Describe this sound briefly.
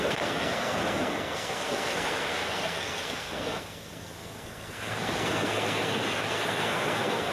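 Small ocean waves washing up on a sandy beach, the surf swelling and fading in slow surges, with some wind noise on the microphone.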